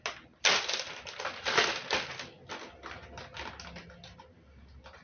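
Plastic zip-top freezer bag crinkling and rustling as it is pulled open and handled, with a short snap about half a second in and the loudest crackling over the next two seconds.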